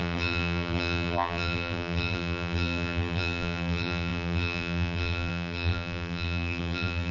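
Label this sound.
steam train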